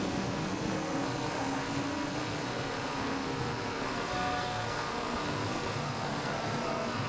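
A string of diesel-electric locomotives, a Santa Fe unit leading and Southern Pacific units behind, passing at close range with their engines running in a steady loud drone.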